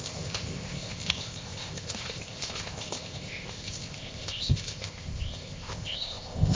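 Water buffalo moving about on dry, packed dirt: scattered hoof steps, with two dull thumps in the second half. Short rising bird chirps sound a few times over the top.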